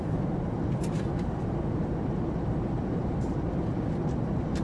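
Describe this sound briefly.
Steady in-flight cabin noise of a Boeing 737-8 MAX: an even rumble of airflow and its CFM LEAP-1B engines, with a few faint ticks.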